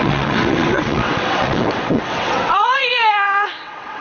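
A person's high-pitched, slightly wavering squeal held for about a second near the end, after a stretch of excited, breathy voice sounds and laughter.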